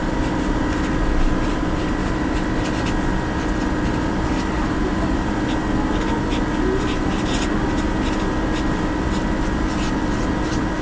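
Black felt-tip marker writing on paper: many short scratchy strokes, over a steady background hum.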